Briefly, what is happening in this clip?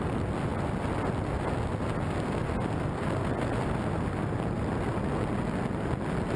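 Small fishing boat running on plane: a steady motor drone and rushing water under the hull, mixed with wind buffeting the microphone.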